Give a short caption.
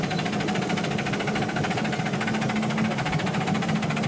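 Ride-on miniature live-steam train running, heard from one of its passenger cars: a fast, even mechanical rhythm over a steady rumble.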